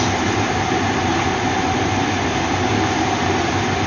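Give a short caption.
Electric arc welding on a metal pump pipe.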